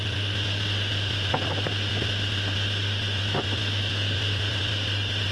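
Steady high-pitched hiss over a low electrical hum, with a couple of light knocks about one and a half and three and a half seconds in as a plywood sheet is handled on the table saw's cast-iron top. The hum and hiss stop shortly before the end.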